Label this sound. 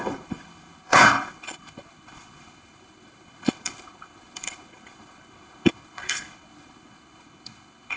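knock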